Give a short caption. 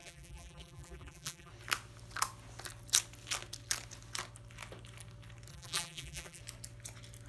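A dog chewing crumbs of crust of overcooked rice (nurungji), a long run of sharp, irregular crunches.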